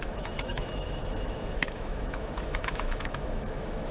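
Computer keyboard typing: irregular key clicks, with one sharper click a little under two seconds in, over a steady low hum.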